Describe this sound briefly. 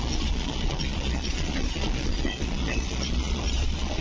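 Indian Railways ICF passenger coaches rolling past on the adjacent track: a steady rumble of steel wheels on rail with continuous clickety-clack over the rail joints.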